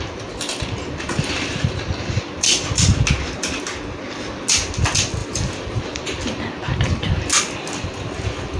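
Crisp, hollow fried puri shells being cracked open with the fingers: several short, sharp cracks, the loudest about three, five and nearly seven and a half seconds in.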